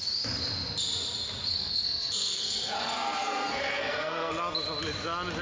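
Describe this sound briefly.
Basketball bouncing on a hardwood gym floor during play, with players' voices calling out, in a large echoing hall.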